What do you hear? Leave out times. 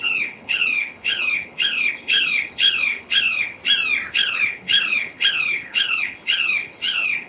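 A bird calling.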